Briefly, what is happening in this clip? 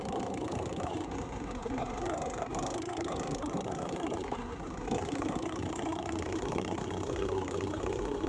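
Go-kart's small single-cylinder engine under load, close up, its pitch climbing slowly on each straight and dropping back when the throttle eases for the corners, several times over, with rough wind and rattle noise throughout.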